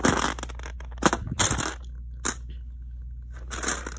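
Close-up handling noise: irregular crunching and scraping bursts, three longer ones and a short one, as the phone and small plastic pieces are moved against a plastic baseplate.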